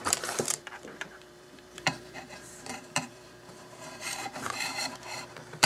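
Rough rope rubbing and scraping against a ribbed tin can while it is being wrapped, with a few sharp clicks and knocks from handling the can and a hot glue gun.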